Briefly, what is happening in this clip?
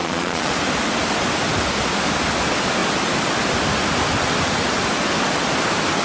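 Water pouring down a stepped stone weir into the pool below, a steady rushing with no change.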